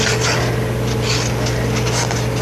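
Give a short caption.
Soft rustling and sliding of a coloring book's paper sheet as it is handled and turned.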